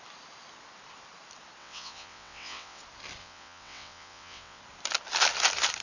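Kettle-cooked potato chips being chewed close to the microphone: a few faint crunches, then a loud burst of rapid crunching starting about four and a half seconds in.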